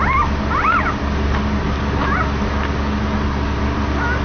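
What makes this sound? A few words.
puppy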